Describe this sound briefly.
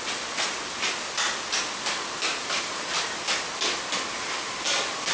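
Juggling balls landing in the hands.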